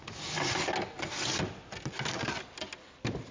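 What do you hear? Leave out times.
Plastic side cover of a Samsung ML-1660 laser printer being pried off its hooks with a screwdriver: irregular clicks, taps and scraping of plastic on plastic.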